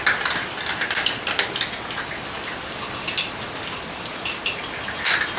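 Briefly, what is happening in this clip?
Several cats eating dry kibble from bowls: irregular sharp crunches and clinks of food and bowls.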